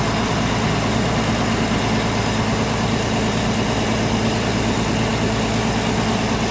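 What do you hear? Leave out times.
Diesel multiple unit idling at a station platform, its underfloor engine running steadily.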